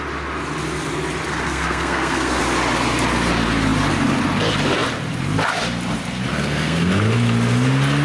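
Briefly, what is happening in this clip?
Rally car coming up a special stage: its engine note falls as it brakes.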